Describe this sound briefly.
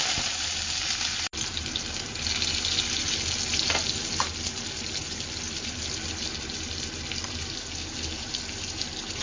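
Cooking in a kadai on a gas stove.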